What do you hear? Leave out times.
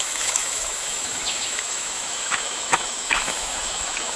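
Rainforest river ambience: insects buzzing steadily and high-pitched, over a soft wash of the shallow stream running over stones. A few sharp clicks and knocks break in.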